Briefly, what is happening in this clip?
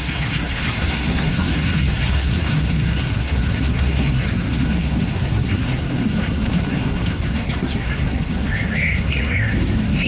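Water trickling steadily.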